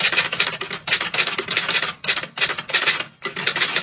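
Typing keystrokes: runs of rapid clicks broken by short pauses about every second.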